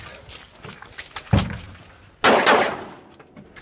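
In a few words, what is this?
gunshot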